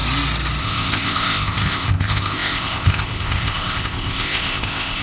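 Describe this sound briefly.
Spring-loaded retractable hose reel paying out a water hose as it is pulled off, its ratchet making a continuous metallic clicking rattle.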